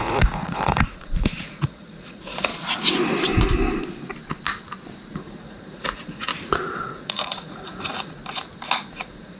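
Plastic clicks and handling noise from a DJI Mavic Air 2 remote controller as its control sticks are screwed in. Two sharp clicks about half a second in, a short rustle, then scattered light ticks.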